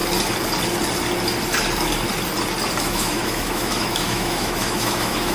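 Small cement tabletop cascade fountain running: water pours from its spout into a tier of bowls and splashes steadily down into the basin. The sound breaks off for a moment just before the end.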